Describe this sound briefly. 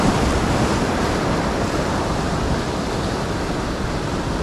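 Ocean surf: waves breaking and washing up the shore in a steady rush.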